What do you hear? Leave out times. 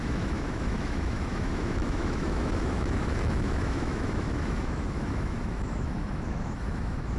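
Air rushing over the onboard camera of a Plasma 2 electric hotliner in fast flight.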